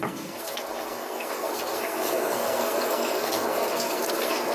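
Dark soy sauce poured from a bottle in a thin steady stream into a metal ladle for about four and a half seconds, stopping abruptly. A short click comes just before the pour starts.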